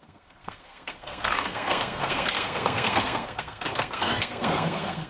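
Sectional garage door being raised by hand, its rollers rumbling and clattering along the tracks, starting about half a second in. This is a hand test of the door after a panel repair, run to check that it does not bind.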